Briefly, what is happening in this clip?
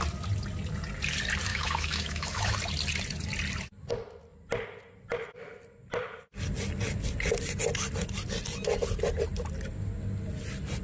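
Knife blade scraping scales off a grouper on a wooden board: a quick, even run of rasping strokes.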